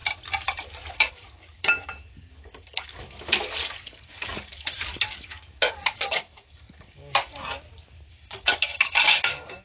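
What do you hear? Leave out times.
Dishes being washed by hand in a plastic basin: steel bowls, plates and a pan clinking and knocking together at irregular moments as they are scrubbed and set down.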